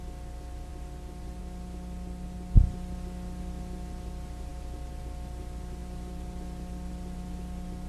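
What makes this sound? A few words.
electrical hum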